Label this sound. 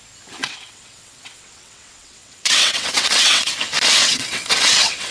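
sweeping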